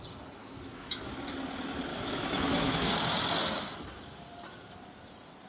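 A road vehicle, likely a truck or bus, passing close by: its noise swells over about two seconds, is loudest for about a second and a half, then fades away about three and a half seconds in, with a hissy, high edge at its loudest.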